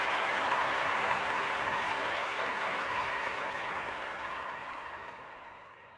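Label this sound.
applause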